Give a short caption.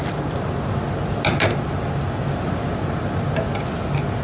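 Construction-paper pieces being handled and pressed into place, heard as scattered light paper clicks over a steady low hum.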